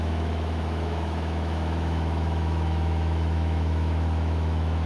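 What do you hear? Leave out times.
TimberKing 2000 bandsaw sawmill running steadily as its blade makes a slow cut through a poplar log.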